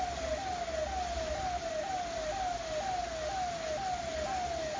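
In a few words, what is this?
siren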